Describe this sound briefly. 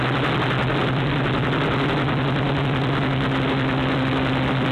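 Off-road buggy's engine running loud and fairly steady while the buggy drives along a gravel track, heard from the driver's seat with a constant rush of road and wind noise.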